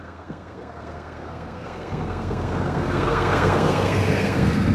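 A motor vehicle passing close by: its noise builds over a couple of seconds to a loud peak and stays loud near the end.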